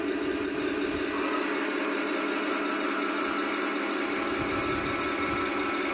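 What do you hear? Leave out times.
Tamiya 1/16 radio-controlled Tiger I model tank running, its sound unit playing a simulated tank engine over the drive noise.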